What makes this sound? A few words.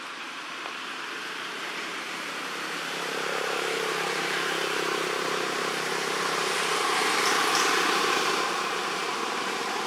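traffic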